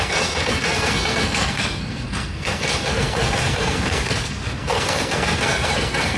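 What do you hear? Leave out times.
Freight train of covered hoppers and tank cars rolling past, wheels clattering and clanking over the rails.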